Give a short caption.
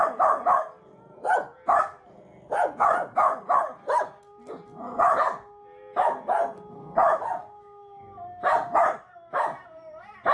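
Miniature Australian Shepherd puppy barking and howling over and over.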